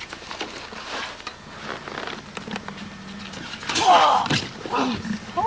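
Wrestlers scuffling on a tarp-covered backyard ring: faint footfalls and knocks on the mat, then a louder burst of crashing and rustling with voices near the end as a wrestler is tackled off the ring onto the grass.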